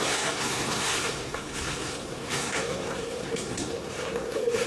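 Plastic bag crinkling and rustling under the hands, with a few sharp clicks, as longan fruit are handled and opened.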